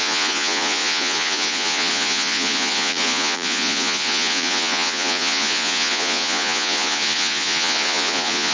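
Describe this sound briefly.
Fountain jets spraying up and splashing back into the basin: a steady, unbroken rush of falling water.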